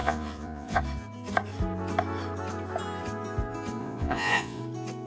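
Chef's knife slicing button mushrooms on a wooden end-grain cutting board, the blade knocking on the board roughly every two-thirds of a second. A brief rasp comes about four seconds in.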